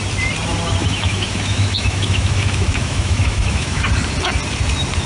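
Grazing sheep tearing and chewing grass: soft irregular snaps and crunches, with small birds chirping faintly in the background.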